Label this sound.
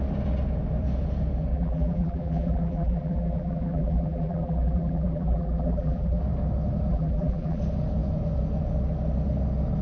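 ferry engine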